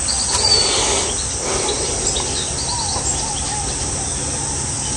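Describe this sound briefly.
Outdoor ambience of birds chirping and calling again and again over a steady, high insect drone, with a low rumble underneath.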